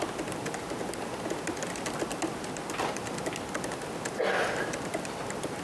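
Laptop keyboard being typed on in quick, irregular keystrokes, each one a short click. About four seconds in there is a brief, louder rush of noise.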